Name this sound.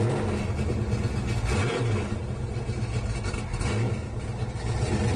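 car engine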